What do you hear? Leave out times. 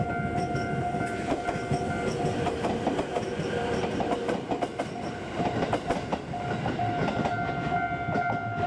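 Japanese level-crossing warning bell ringing continuously while trains pass.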